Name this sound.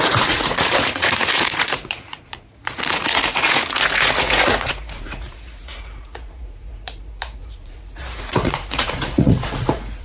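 plastic bag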